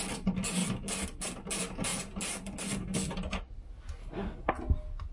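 Fast, even clicking from a hand tool working the cable terminals of a boat's electrical distribution panel, about four clicks a second over a steady low hum. The clicking stops a little under three and a half seconds in, leaving a couple of single clicks.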